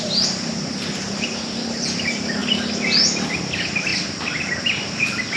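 Birds in tropical forest chirping in many short, quick rising notes, busiest in the second half, over a steady low hum and a faint background hiss.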